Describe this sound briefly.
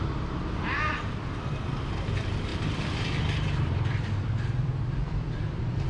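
Street ambience: a steady low rumble of traffic.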